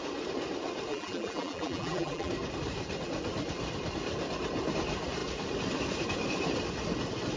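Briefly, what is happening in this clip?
Steel wheels of a vélorail (rail bike) rolling along the rails, a steady rolling noise with clacks over the rail joints.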